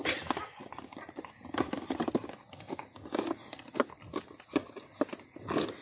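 Rottweiler chewing on a red rubber toy: irregular soft clicks and knocks of teeth on rubber, a few each second.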